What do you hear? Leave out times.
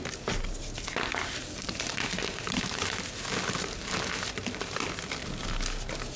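Dyed, reformed gym chalk being crushed and crumbled: a dry, crunchy crackling throughout.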